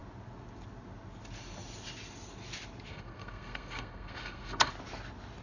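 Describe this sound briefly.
Paper rustling as hands handle a loose glossy flyer and turn a large page of an artbook.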